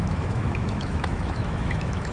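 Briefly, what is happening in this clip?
Shallow forest brook trickling over leaf litter and stones: a steady rush of running water with many small splashing ticks.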